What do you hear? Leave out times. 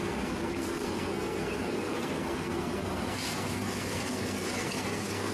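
Tap water running into a kitchen sink during washing up, over a steady low hum.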